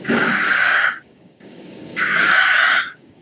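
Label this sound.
microphone noise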